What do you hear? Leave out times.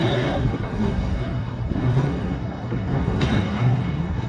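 A 1920s Perley Thomas electric streetcar pulling away and passing close by on its rails, its traction motors whining up in pitch as it gathers speed.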